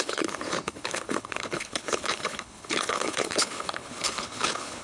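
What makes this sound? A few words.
plastic packet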